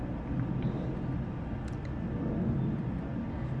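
Steady low background rumble, with one faint click about two seconds in.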